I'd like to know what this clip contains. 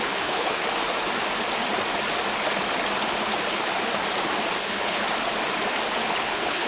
Soundscapes > Nature
riverbank river flow
I recorded this sound by a riverside in France, in the early evening of a summer’s day. The microphone is ZOOM H6.
flow, river, water